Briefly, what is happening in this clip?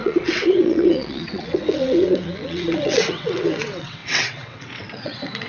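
Domestic pigeons cooing.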